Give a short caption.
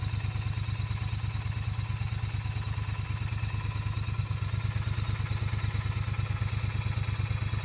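Triumph Bonneville T100's parallel-twin engine idling steadily, with no revving.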